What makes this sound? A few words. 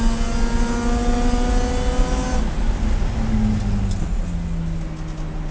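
race car engine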